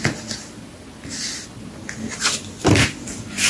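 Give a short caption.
Thin paperback booklets handled one after another: covers sliding and flipping with soft paper swishes, and a few sharp taps.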